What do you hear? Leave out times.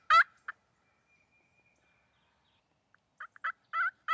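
Hen-turkey yelping on a hunter's hand-worked turkey call, made to draw in gobblers.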